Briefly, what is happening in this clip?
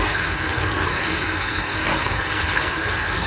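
Flour-dusted chicken pieces sizzling in a frying pan while the pan juices bubble down toward a sauce. A spatula stirs them, scraping and tapping against the pan now and then.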